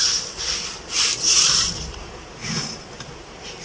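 Pencil scratching on paper in a few short strokes, drawing lines along a plastic ruler.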